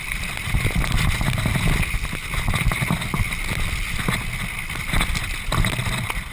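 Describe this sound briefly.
Mountain bike riding over a rough, rocky trail, recorded by a GoPro in its case: a constant rumble of tyres on stones and dirt with frequent irregular knocks and rattles from the bike.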